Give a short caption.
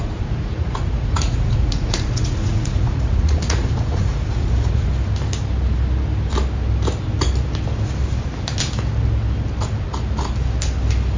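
Small scissors making faint, irregular snips as they cut the protective lace layer away from underneath a wig closure, close along the stitching.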